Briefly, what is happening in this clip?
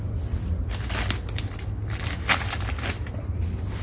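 Clear plastic packaging bag crinkling and rustling as it is pulled off a rework station's case: an irregular run of crackles.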